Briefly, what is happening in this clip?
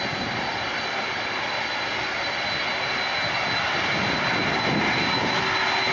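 Boeing 767-300ER's twin jet engines running at taxi power.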